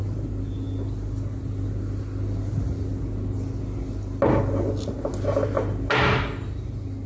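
A stone dental cast knocking against a wooden tabletop as it is handled: a sharp knock, a few small clicks, then a second, louder knock near the end, over a faint steady low hum.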